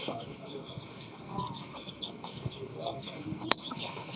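Chicks peeping: a steady stream of short, high, falling cheeps, several a second, with a few low clucks from the mother hen. A single sharp click comes near the end.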